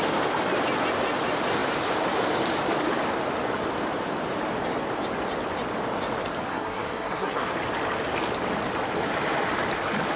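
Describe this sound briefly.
Recorded ocean surf played through loudspeakers.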